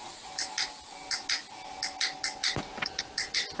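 A run of about fifteen light, irregular clicks over some three seconds, one sharper than the rest a little after halfway, with a faint steady tone beneath them.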